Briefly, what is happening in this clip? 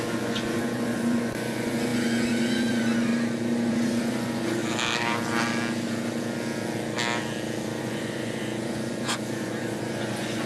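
Electric orbital sheet sander running steadily over a pine tabletop, with a few scraping surges as it is pushed across the wood.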